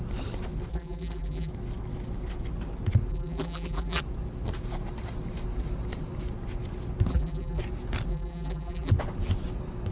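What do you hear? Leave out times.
A stack of 2017-18 Panini NBA Hoops trading cards being flipped through by hand: card stock sliding and snapping against card in irregular soft clicks, over a steady low hum.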